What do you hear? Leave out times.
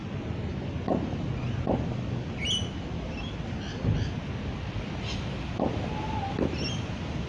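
Cricket ball and bat.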